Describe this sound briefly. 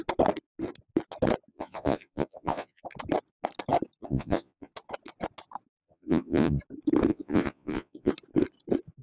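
Close-miked crunching and chewing of hard, dry grey chunks: rapid crisp cracks in quick runs.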